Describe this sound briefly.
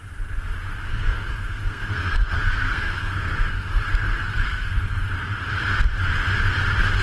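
Mountain bike rolling fast down a dirt singletrack.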